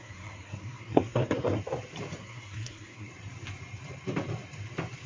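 Light knocks and clatters of a wok being handled on a gas stove's grate, one cluster about a second in and a shorter one near the end.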